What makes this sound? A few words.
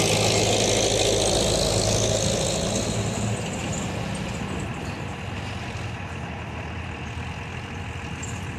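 tractor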